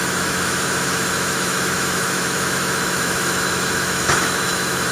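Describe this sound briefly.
C57 1 steam locomotive standing in steam, giving off a steady mechanical hum and hiss, broken by a few short sharp clicks.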